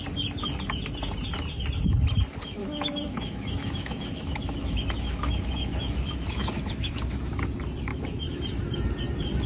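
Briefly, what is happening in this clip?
A brood of Pekin ducklings peeping nonstop, a rapid chorus of short, high, downward-sliding peeps.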